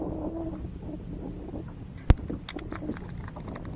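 Fishing reel clicking while a heavy hooked fish is played from a kayak: one sharp click a little past halfway, then about a second of quick faint ticks. Wind and water noise on the microphone run underneath, with a faint low hum in the first second.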